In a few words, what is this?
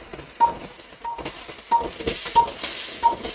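patient monitor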